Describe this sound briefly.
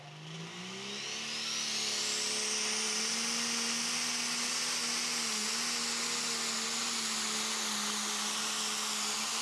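Turbocharged diesel engine of a Super/Pro Stock pulling tractor at full throttle under the load of the sled.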